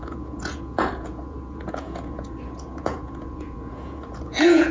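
Plastic glue bottle being squeezed, giving two sharp clicks about two seconds apart over quiet room tone; near the end a short vocal sound from the girl.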